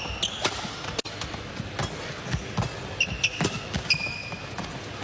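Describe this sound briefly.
A badminton singles rally on an indoor court: sharp racket strikes on the shuttlecock and footwork thuds, with frequent short, high-pitched shoe squeaks on the court mat.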